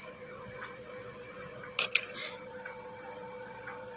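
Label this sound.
hum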